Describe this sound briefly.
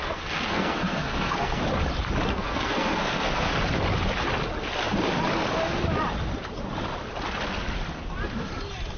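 Wind buffeting the microphone over the steady wash of choppy open-ocean water against a small boat.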